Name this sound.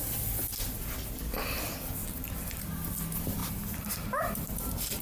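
puppy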